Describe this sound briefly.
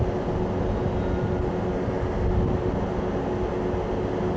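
WAP-4 electric locomotive approaching slowly.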